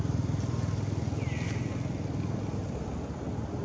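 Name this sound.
vehicle engine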